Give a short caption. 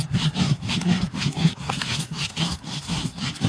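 Stone-on-stone grinding on a sil-batta: the hand-held stone rubbed back and forth over the flat grinding stone, crushing wet whole spices into masala paste, in a quick, even rhythm of scraping strokes.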